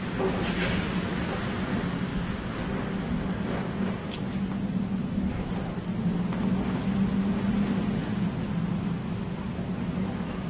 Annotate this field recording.
Small village, Roadside, Construction, Zoom H2n MS+XY